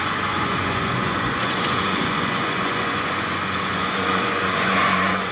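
Engines of a combine harvester and a tractor running steadily together, a dense mechanical din with a steady hum. The din swells briefly about five seconds in.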